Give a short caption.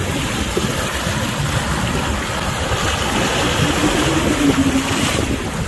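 Wind buffeting the microphone and waves breaking and rushing along the hull of a sailboat under way in choppy seas.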